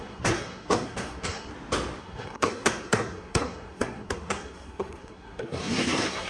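A run of sharp, irregular knocks, two or three a second, that thin out and give way to a noisy haze near the end.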